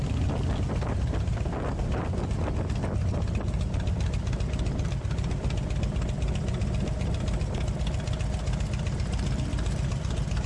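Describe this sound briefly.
Motorcycle engines idling and running, a steady low rumble, as bikes ride off one after another.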